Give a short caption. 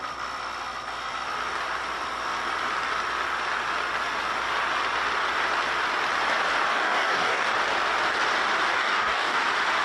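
Toy electric train running on model train track.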